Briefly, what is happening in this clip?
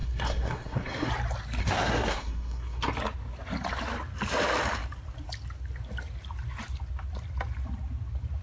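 Muddy water bailed from a pit with a plastic bucket.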